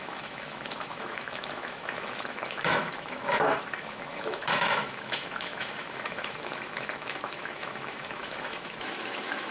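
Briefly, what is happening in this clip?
Green curry sauce boiling hard in a heavy pan, a steady bubbling sizzle.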